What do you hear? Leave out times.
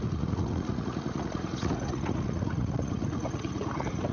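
Small boat's outboard motor idling as a steady low rumble, with a few light splashes of water.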